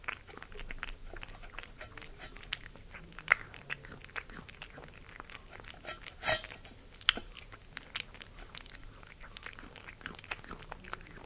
Katze schmatzt und leckt Schüssel aus
Cat eats smacking and licking out bowl